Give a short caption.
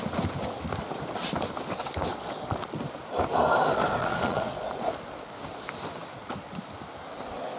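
Footsteps of a person walking over a dry forest floor of needles and twigs, uneven, with a few sharper clicks and snaps among them.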